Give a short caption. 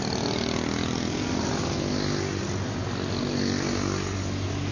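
Several quarter midget race cars with Briggs & Stratton Animal single-cylinder engines running hard together. Their overlapping buzz holds steady, its pitch shifting up and down as the cars lap.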